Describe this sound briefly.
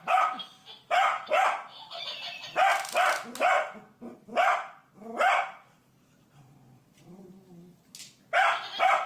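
Plush laughing-monkey toy playing its recorded laugh.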